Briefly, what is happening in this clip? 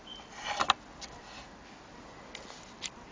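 Irregular light metal clicks and knocks from a Willcox & Gibbs sewing machine hand crank as its wheel is gripped and turned by hand.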